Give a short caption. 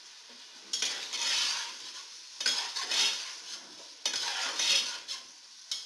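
A steel spatula scrapes and stirs chicken and fried onions in an aluminium pressure cooker over a steady sizzle of frying.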